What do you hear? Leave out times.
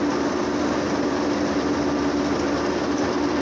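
Plasser ballast tamping machine running: a steady engine-and-hydraulic drone with a strong even hum.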